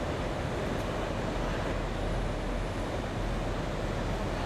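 Steady outdoor background noise: a continuous low rumble and hiss with no distinct events.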